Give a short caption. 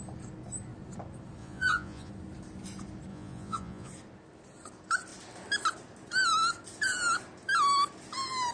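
Six-week-old Brittany puppy whining.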